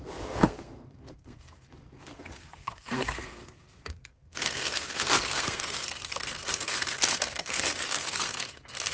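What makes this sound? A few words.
plastic wrap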